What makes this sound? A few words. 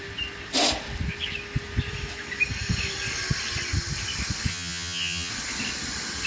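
bulbul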